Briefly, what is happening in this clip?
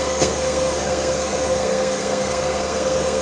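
Cooling fan of an 1800 W mining switch-mode power supply running flat out with a steady whine while the supply carries about 1200 W of test load.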